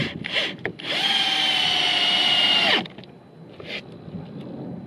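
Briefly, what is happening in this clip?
A 12 V cordless drill/driver running in bursts, driving screws into wall panels.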